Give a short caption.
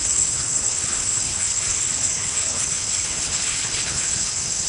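Insects give a steady, high-pitched drone, unbroken throughout, over a low steady rumble of background noise.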